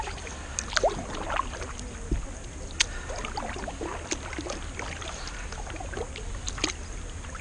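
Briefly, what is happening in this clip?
Double-bladed kayak paddle strokes dipping into calm water, with irregular drips and small splashes off the blades.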